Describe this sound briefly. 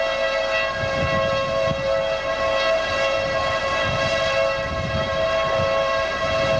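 Outdoor tornado warning siren sounding a steady, unwavering two-note tone, with gusts of low rumble from wind on the microphone.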